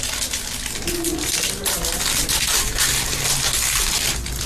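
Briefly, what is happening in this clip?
Foil trading-card pack wrapper crinkling and tearing as it is opened by hand.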